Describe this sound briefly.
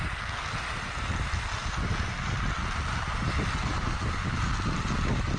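Wind rushing over the microphone with a steady rumble of tyres on asphalt, from a fast downhill roll.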